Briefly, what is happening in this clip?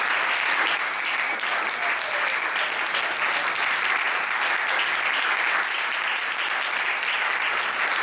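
Audience applauding: dense, steady clapping that begins the moment the jazz band's final note stops.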